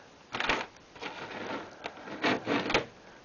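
Plastic CD jewel cases being handled, giving a series of irregular clicks and clatters.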